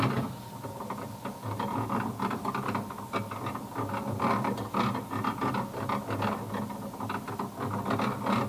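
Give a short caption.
Motor-driven reels of a wood-and-steel, slot-machine-style electromechanical sculpture spinning.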